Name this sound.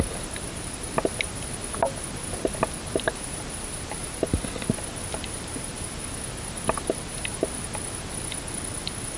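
underwater clicks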